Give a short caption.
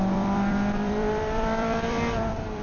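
Ferrari F430 GT race car's V8 engine heard from inside the cockpit at racing speed, its pitch repeatedly climbing and dropping as it revs up through the gears and comes down through them for corners.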